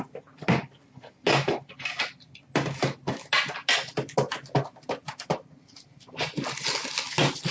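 A metal Upper Deck hockey card tin being handled and its lid worked: a run of sharp clicks, knocks and taps, with a couple of longer rustling stretches in the second half.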